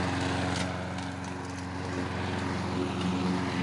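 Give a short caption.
2015 Lawn-Boy walk-behind gas lawn mower running steadily while cutting, its engine note sagging a little now and then as the load changes, with a few brief sharp ticks.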